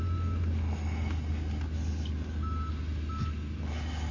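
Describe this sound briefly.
A vehicle engine idling with a steady low drone.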